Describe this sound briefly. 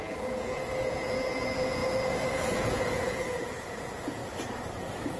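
Freight train rolling past at close range: the wagons' wheels rumble and clatter over the rail joints, with thin, steady wheel squeal.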